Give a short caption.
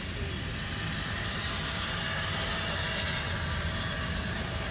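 Electric motor and gears of a 1/10-scale RC crawler whining faintly as it drives through sand, over a steady bed of outdoor noise with distant voices.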